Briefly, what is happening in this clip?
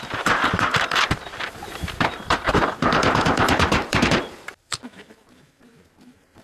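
Irregular wooden knocks and thuds of two-by-four lumber being handled and knocked into place on top of a stick-frame wall, with a couple of short stretches of scraping.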